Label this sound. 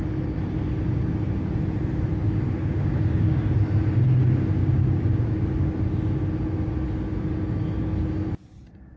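background rumble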